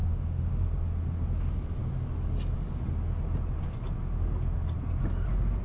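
Diesel truck engine running as the truck moves slowly, a steady low rumble heard from inside the cab, with a few faint light clicks in the second half.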